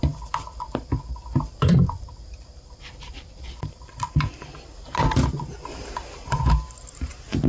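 Scattered clicks and knocks of hands handling a plastic foot pedal switch and its wires, with a sharp snip a little after five seconds in as side cutters cut through a wire lead.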